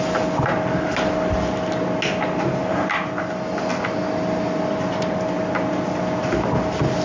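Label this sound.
table handling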